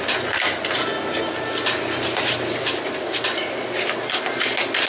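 Tarot cards being shuffled by hand: irregular soft clicks and slaps of the cards, a sharper snap about half a second in and quicker clicks in the second half.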